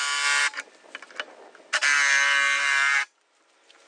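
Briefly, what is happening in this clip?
Cordless drill boring through the plastic lid of a 55-gallon barrel in two short runs.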